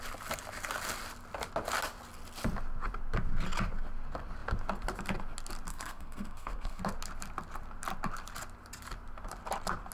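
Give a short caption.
Hands opening a 2012-13 Panini Preferred Basketball box and handling its contents: cardboard and plastic rustling, with many small clicks and taps.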